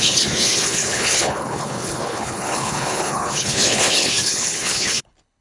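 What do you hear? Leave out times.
Aspiron CA006 canister vacuum cleaner running on carpet, a steady rushing noise with a motor whine.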